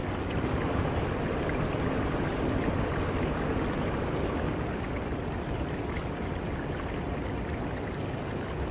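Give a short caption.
Steady rush of flowing river water.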